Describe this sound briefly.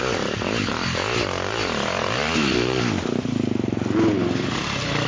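Enduro dirt bike engine revving up and down in repeated bursts.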